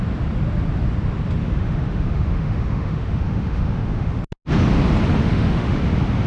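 Wind buffeting the microphone: a steady, rumbling rush. It drops out to silence for a split second about four seconds in, then returns slightly louder.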